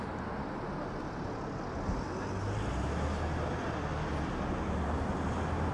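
Street traffic: a steady rush of vehicle noise, with a low engine hum that grows louder about halfway through.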